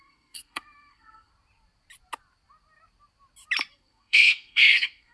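Black francolin calling: four loud, harsh, rasping notes in quick succession in the last two seconds, after a few sharp clicks. Faint chirps of other small birds are heard behind.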